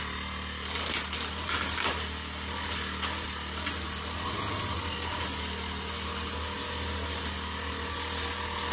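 Petrol brush cutter engine running steadily as it cuts grass and weeds, with brief louder bursts about a second in and again near the end.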